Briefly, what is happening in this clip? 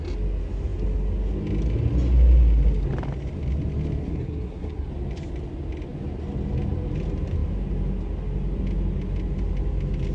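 Car driving slowly, heard from inside the cabin: a steady low rumble of engine and tyres on the road.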